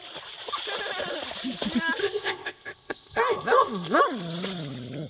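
A dog whining and yelping in a run of high cries whose pitch sweeps up and down, starting a little past halfway in.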